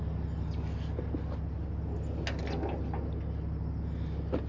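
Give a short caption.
Heavy diesel truck engine idling steadily, with a few sharp metallic knocks and clanks from hands working at the truck's rear.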